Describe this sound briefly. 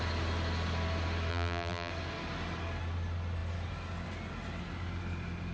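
Diesel trucks and cars passing close by on a tight curve.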